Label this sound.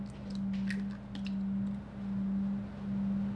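egg cracking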